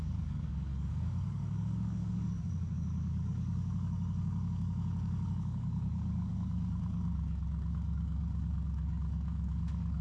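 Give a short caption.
Rock crawler's engine running at low revs as it climbs a rocky ledge, with a deep, steady drone whose pitch steps up and down several times as the throttle is worked.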